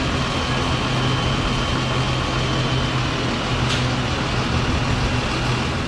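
A mobile crane's diesel engine running steadily as it lowers a load on its hook, a low even hum with a faint high whine above it.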